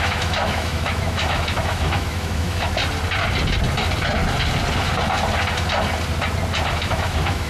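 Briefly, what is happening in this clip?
Heavy diesel earthmoving machinery working rock and soil: a steady engine hum under many sharp clanks and knocks of rock.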